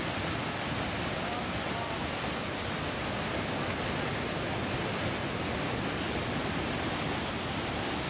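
Niagara Falls: a steady, loud rush of falling water with no breaks.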